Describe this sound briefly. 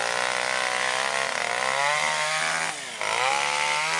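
Tractor engine driving a tractor-mounted sugarcane harvester, running hard.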